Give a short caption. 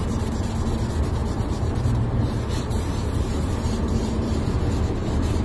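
A lead test swab rubbed over freshly scratched paint on a car's metal suspension crossmember: a faint, steady scratchy rubbing with many small ticks.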